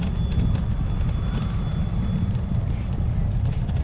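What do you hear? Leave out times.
Steady low rumble of wind buffeting the microphone on a moving bicycle.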